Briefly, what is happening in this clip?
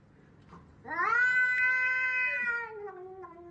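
Domestic cat giving three long yowls, the 'alugalug' calls, each bending up and down in pitch.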